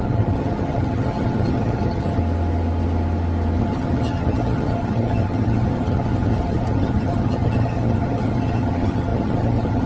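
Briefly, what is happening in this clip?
Farm tractor's diesel engine running at a steady speed as it pulls a corn planter across the field, heard from the hood right beside the exhaust stack. It is a constant low hum with a few steady tones above it, unchanging throughout.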